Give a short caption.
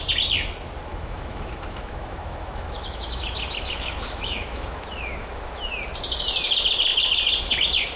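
Birds singing in repeated trilled phrases with short falling chirps, two phrases louder than the rest, over a low steady hum.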